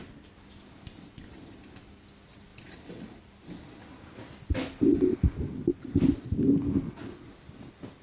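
A microphone in a furry windshield being handled and moved close: faint clicks at first, then about five seconds in a run of irregular knocks, rubs and low rumbling that lasts about two seconds.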